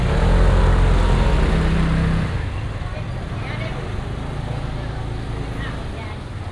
東興市場, Taichung City - Walking through the market
Walking through the market, Traffic sound, motorcycle
22 March 2017, 10:44